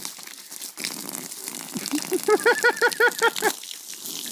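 Garden hose spraying water, with a quick run of about nine short, high-pitched cries about two seconds in.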